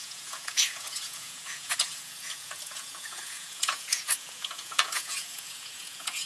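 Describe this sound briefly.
Hot vegetable oil sizzling in a frying pan.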